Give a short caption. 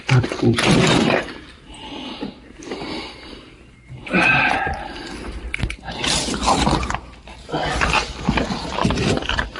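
A person clambering into a tight, rubble-floored tunnel: irregular scuffing and crunching of footsteps and body on debris, with bursts of breath and a few muffled words.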